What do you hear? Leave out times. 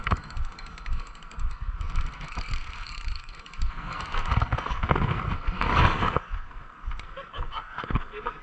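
Voices talking, with irregular bumps and rubbing of handling noise close to the microphone.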